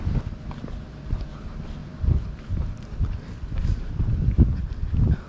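Footsteps of a person walking on a paved street, heard as irregular low thuds through the body-held camera, about one every half second to a second.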